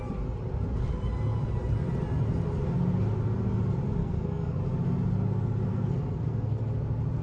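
Diesel engine of a Mercedes-Benz Citaro G2 articulated bus pulling hard under kickdown, heard from inside the passenger cabin. Its low hum grows louder over the first two seconds, holds steady, then eases slightly just before the end.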